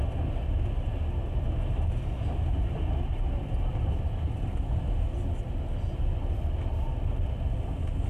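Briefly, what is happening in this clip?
Passenger train running at speed, heard from inside the carriage: a steady low rumble of wheels on the rails and carriage noise.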